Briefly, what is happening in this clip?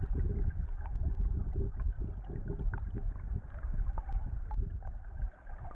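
Wind rushing and buffeting over the microphone of a moving motorcycle: a heavy low rumble that swells and drops unevenly.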